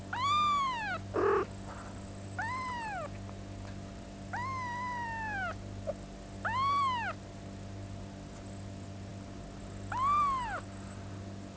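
Two-week-old kittens mewing: five high, thin mews spaced one to three seconds apart, each rising then falling in pitch, the one about four and a half seconds in drawn out longer. A short rough sound comes about one and a half seconds in.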